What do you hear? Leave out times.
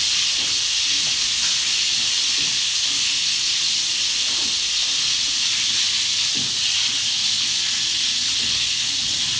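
A steady high hiss, even and unchanging, with faint soft knocks now and then.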